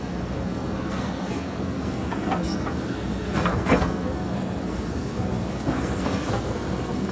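JCB 3DX backhoe loader's diesel engine running steadily under digging load, with a few scrapes and knocks from the backhoe bucket working into rocky soil, the loudest about three and a half seconds in.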